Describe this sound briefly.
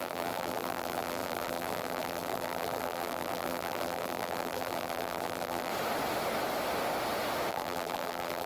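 Homemade jet engine running at high power on a thrust stand, producing about 27 kg of thrust: a loud, steady rush of exhaust.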